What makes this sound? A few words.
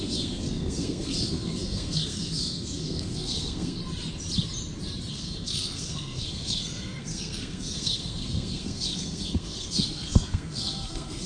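bird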